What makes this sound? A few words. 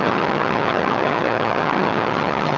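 water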